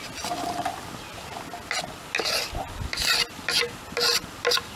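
Diced potatoes scraped off a wooden cutting board into a frying pan, with the board knocking and scraping against the pan's rim. It comes as a quick run of about eight or nine sharp knocks and scrapes starting about one and a half seconds in, a few of them with a brief metallic ring.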